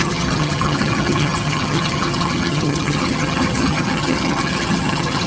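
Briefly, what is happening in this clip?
A steady stream of water pouring and splashing into a shallow pool of standing water.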